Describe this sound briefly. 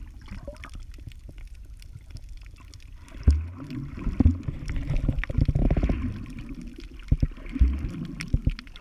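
Muffled underwater water sound picked up by a camera held beneath the surface while snorkeling: sloshing and gurgling.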